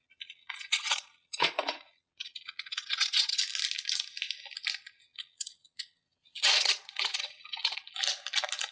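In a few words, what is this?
foil wrapper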